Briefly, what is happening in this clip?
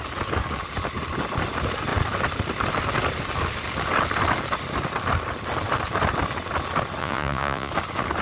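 Road vehicle running.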